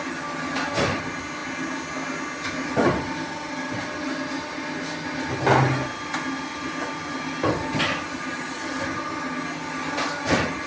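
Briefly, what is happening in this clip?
Pan mixer of a fly ash brick plant churning lumps of fly ash and cement mix.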